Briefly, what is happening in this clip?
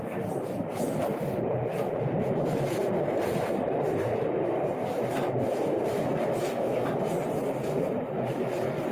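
Passenger train running at speed, heard from an open window of a coach: steady wheel-and-rail noise mixed with rushing wind.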